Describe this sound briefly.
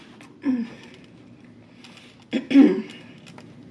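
Two short vocal noises from a woman pausing in eating a burger.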